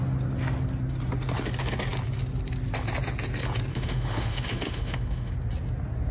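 Light crunching footsteps and rustling on dry leaves and grass, with a sharper crackle about four and a half seconds in, over a steady low hum.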